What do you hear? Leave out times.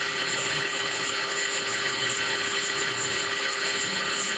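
Manurhin KMX 432 CNC lathe running while machining a brass part: a steady whine of several held tones.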